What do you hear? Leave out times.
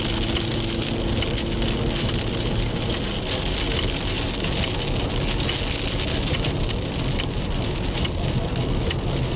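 Rain hitting a vehicle's roof and windscreen, heard from inside the cabin over a steady low road-and-engine rumble.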